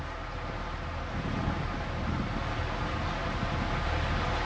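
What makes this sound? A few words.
boat engine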